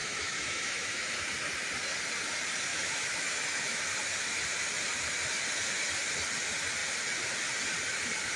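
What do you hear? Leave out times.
Floodwater overflowing a dam's spillway wall and rushing down in a white cascade, making a steady, very loud rushing.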